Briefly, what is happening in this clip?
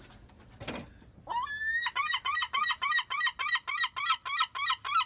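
Herring gull giving its long call.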